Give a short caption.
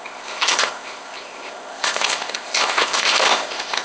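A Lay's potato chip bag being handled and torn open, crinkling in short bursts.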